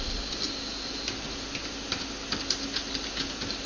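Computer keyboard keys clicking at an irregular pace as text is typed, with one sharper keystroke near the end, over a faint steady electrical hum.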